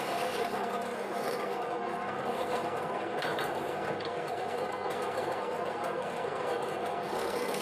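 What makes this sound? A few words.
drill press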